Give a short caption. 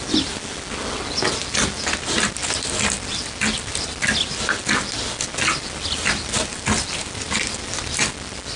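Hands kneading and squeezing crumbly dough in a stainless steel bowl.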